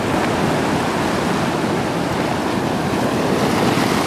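Ocean surf washing and foaming over a rocky shoreline: a steady rush of water.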